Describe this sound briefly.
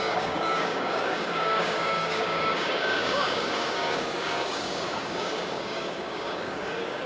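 Open-air sound of a rugby match heard from the stands: distant voices of players and spectators calling out over a steady rushing background noise.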